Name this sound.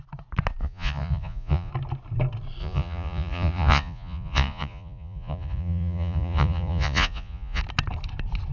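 bike riding noise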